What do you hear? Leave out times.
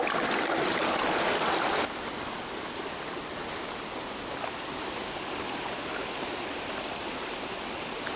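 Small creek running over rocks.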